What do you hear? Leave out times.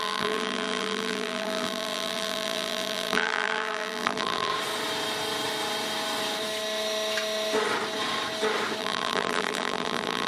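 Hydraulic interlocking brick press running.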